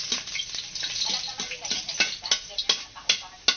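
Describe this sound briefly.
Chopped garlic sizzling in hot oil in a metal wok, stirred with a metal spatula that clicks and scrapes against the pan many times.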